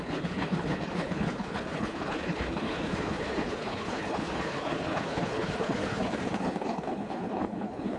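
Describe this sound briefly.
R68 subway train pulling into the station.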